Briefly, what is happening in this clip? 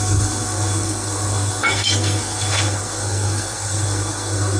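Ring doughnuts frying in hot oil in a pan.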